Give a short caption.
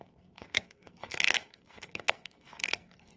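A golden retriever chewing a dried pig ear.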